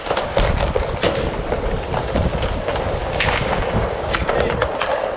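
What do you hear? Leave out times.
Inline hockey skate wheels rolling on plastic sport-court tiles, a steady grinding hiss, with many sharp clicks of sticks and puck on the floor scattered throughout.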